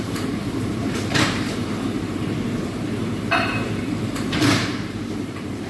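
Three short knocks and clinks from baristas handling cups and equipment behind a coffee bar, over a steady low hum. The middle one rings briefly, and the last, about four and a half seconds in, is the loudest.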